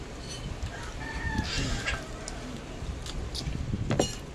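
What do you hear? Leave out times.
Children eating by hand close to the microphone: irregular rustles, low thumps and a few clicks from hands, food and a spoon on plates.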